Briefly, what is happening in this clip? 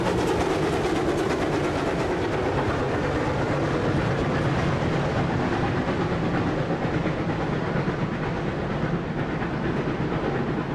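A steam-hauled passenger train passing close by on a climbing grade: coach wheels clattering over the rail joints.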